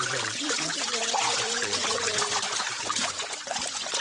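Many netted fish thrashing and splashing in shallow water, with water trickling and dripping and small scattered splashes.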